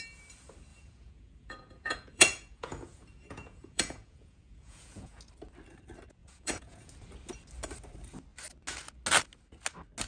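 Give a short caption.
Irregular clicks, knocks, clinks and scrapes of Snapmaker Artisan parts being handled and fitted together in assembly.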